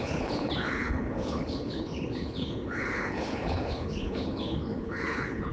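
A crow cawing faintly in the background, a few short caws a second or two apart.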